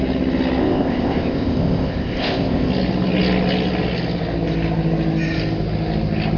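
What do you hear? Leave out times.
A steady engine-like drone whose pitch shifts a few times, with a few faint clicks and rustles over it.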